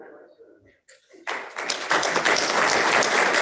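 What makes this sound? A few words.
audience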